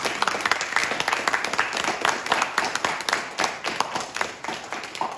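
Applause from a small group of people: a dense run of hand claps that dies away near the end.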